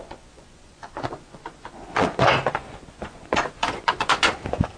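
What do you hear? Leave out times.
Sheet-metal trim being handled and bent on a hand-operated bending brake: intermittent clanks and knocks of the brake's parts.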